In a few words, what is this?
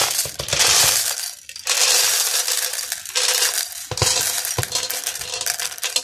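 candy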